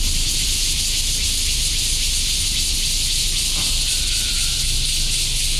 齋明寺, Taoyuan City - In the courtyard of the temple
In the courtyard of the temple, Cicada and birds sound
25 July, ~09:00